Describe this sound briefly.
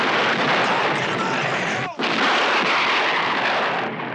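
Gunfire in a western film's action soundtrack: rifle shots over a dense, continuous din.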